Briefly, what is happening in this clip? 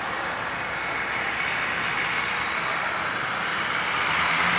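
Steady rushing outdoor ambience with a few faint bird chirps.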